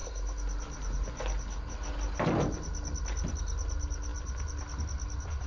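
A cricket chirping steadily at a high pitch, about five chirps a second, over a low hum, with one short louder thump about halfway through.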